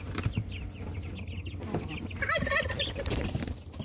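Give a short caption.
Young chickens peeping and calling as they are tipped out of a wire dog crate.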